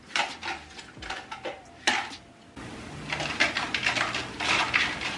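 Dishes and plastic containers clattering and knocking as they are shifted about in a kitchen cabinet while a plastic bowl is searched out: a few separate knocks at first, then a denser run of clatter from about two and a half seconds in.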